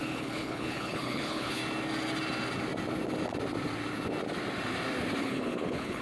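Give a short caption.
A Claas Scorpion telehandler's diesel engine runs and revs up and down as it lifts and carries a load of straw bales.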